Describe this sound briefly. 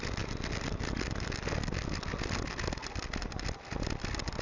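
Traxxas Telluride 4x4 RC truck heard from its own onboard camera while driving over rough ground and gravel: motor and drivetrain running, with tyres crunching and a dense, constant rattle of stones and chassis.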